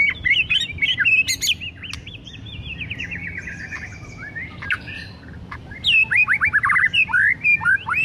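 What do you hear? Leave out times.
White-rumped shama singing.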